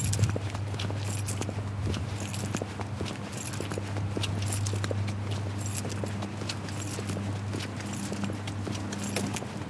Walking around with my recorder